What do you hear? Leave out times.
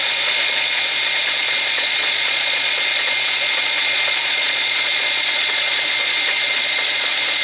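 Handheld die grinder running at high speed with a thin bit cutting into a rubber stopper turning in a lathe chuck: a steady high-pitched whine over a low machine hum.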